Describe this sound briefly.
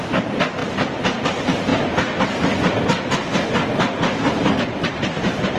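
Steam locomotive passing under power, its exhaust chuffing in a rapid, even beat.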